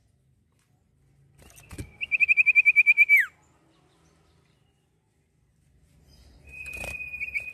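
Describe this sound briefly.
A caged sirtu songbird singing.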